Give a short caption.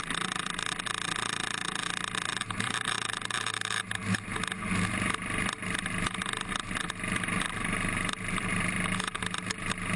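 KTM trail bike's engine running as it rides along a dirt forest track.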